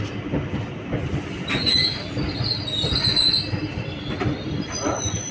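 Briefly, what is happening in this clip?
Indian Railways express passenger coach rolling slowly along a station platform, heard from an open coach door: a low rumble of wheels on the track.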